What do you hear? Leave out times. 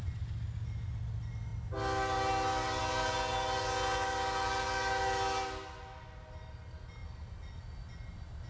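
Canadian Pacific diesel freight locomotive's air horn sounding a chord of several tones for a grade crossing as the train approaches.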